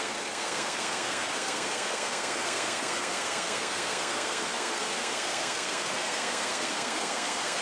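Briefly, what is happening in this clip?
White water of a mountain stream tumbling over boulders in a gorge: a loud, steady rushing of water.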